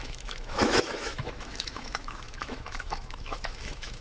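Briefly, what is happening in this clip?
Close-miked eating of a fatty fish head: wet lip-smacking and chewing clicks throughout.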